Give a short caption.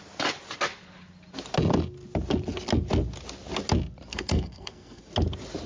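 A run of loud knocks and bumps, like equipment being handled against metal.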